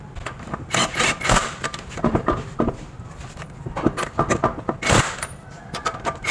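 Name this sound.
impact driver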